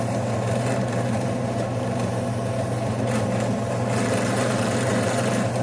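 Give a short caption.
Benchtop drill press, set to 1630 RPM, running a buffing wheel steadily while a slingshot frame is held against the wheel for polishing.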